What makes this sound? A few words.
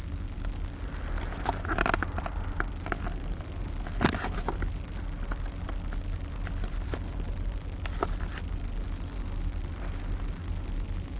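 camera handling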